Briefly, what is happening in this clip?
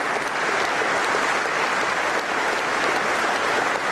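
Large audience applauding steadily in a big hall, many hands clapping at once.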